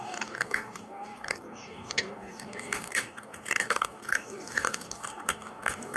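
A mouthful of bitten sour hard candy being chewed close to the microphone: irregular crunches and wet mouth clicks, coming thicker and louder in the second half.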